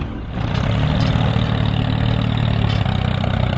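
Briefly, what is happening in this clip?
Steady tractor-engine running sound for a toy remote-control tractor pulling a loaded trailer.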